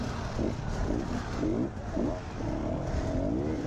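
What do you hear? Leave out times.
Several off-road motorcycle engines revving in repeated short blips, their pitch rising and falling and overlapping, as bikes struggle over a rock and log obstacle.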